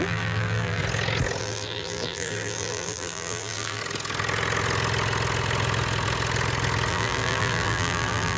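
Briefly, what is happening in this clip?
Volkswagen-Audi 30-valve V6 idling with a knock, which the owner takes for a rod knock.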